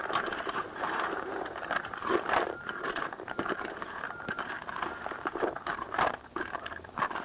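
Carp groundbait of boilies, pellets and cooked corn and wheat being stirred in a plastic bucket: a continuous rattling scrape of hard particles, with sharper clicks now and then.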